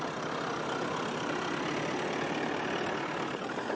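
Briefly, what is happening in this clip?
Toyota LandCruiser VDJ79's 4.5-litre V8 turbo-diesel running at low revs as the truck crawls through a washout, growing steadily louder as it comes closer.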